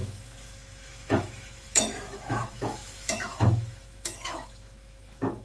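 Spatula stirring a pan of boiled bottle gourd and chana dal mixed into masala, with irregular scrapes and knocks against the pan about once or twice a second.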